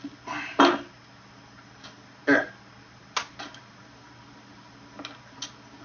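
A glass beer bottle being opened and handled: the cap coming off at the start and just before a second in, then a few scattered clinks and light knocks of the bottle, one sharp click about three and a half seconds in.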